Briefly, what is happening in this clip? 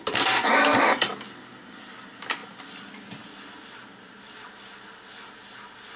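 Cassette deck of a Goodmans Quadro 900 portable TV/radio/cassette fast-forwarding a tape: a faint steady whir.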